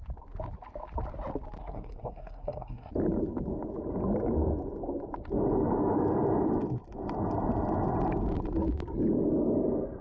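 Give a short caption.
Muffled underwater sound picked up by a submerged action camera: water gurgling and rumbling.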